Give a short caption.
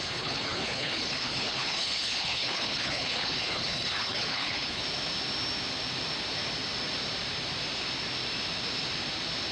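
Steady machine hum of a factory floor with scattered short clicks and knocks.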